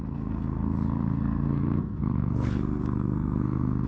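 A motor engine running steadily, a low even hum that grows louder over the first second and dips briefly about two seconds in.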